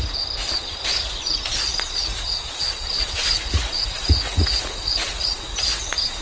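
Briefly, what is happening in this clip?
Insects chirping in a steady, high, rapidly pulsing chorus over a hushed woodland background, with a few soft low thumps.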